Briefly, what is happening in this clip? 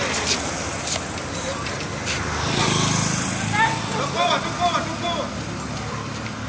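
Street sound of a group run.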